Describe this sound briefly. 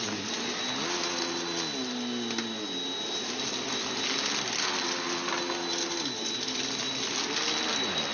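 Upright vacuum cleaner running on a shag rug, with a steady high whine.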